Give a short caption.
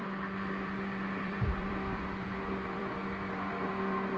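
Small corded rotary tool (mini drill) with a cutting disc running with a steady whine, cutting into a model car body.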